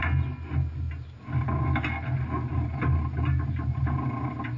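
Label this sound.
truck engine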